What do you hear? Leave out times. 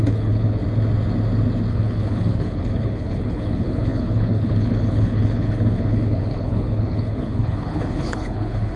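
John Deere 7800 Power Shift tractor's six-cylinder turbodiesel running steadily, heard from inside the cab.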